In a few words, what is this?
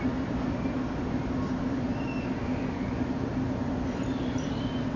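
songbird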